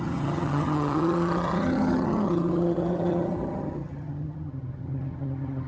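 2019 Ford GT's twin-turbocharged 3.5-litre EcoBoost V6 accelerating hard. The engine note climbs, drops at a gearshift about two seconds in, and climbs again. It then falls in two steps to a steady, lower note as the car eases off.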